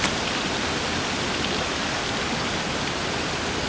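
Steady, even hiss of outdoor water ambience, with a faint click just after the start.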